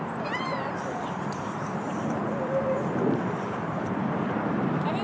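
Steady street traffic noise with people shouting and whooping without clear words: a high-pitched yell about half a second in and a quick run of shouts or laughter near the end.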